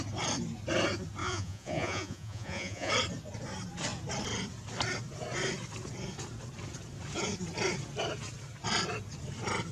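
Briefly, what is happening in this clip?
Baby macaque crying.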